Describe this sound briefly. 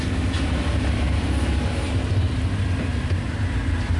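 Street traffic ambience: a steady low rumble of passing vehicles.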